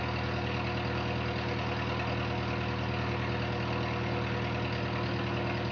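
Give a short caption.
Straight-piped four-cylinder gas engine of a 1962 Farmall 140 tractor cold-starting on its 6-volt system. The starter cranks slowly.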